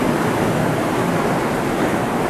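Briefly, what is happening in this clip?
Shonan Monorail 5000-series suspended monorail train pulling out of the station.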